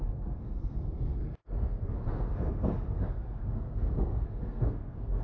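Passenger train running on the Hanoi–Saigon line: a steady low rumble of wheels on rail with a few soft knocks. The sound drops out for a split second a little under one and a half seconds in.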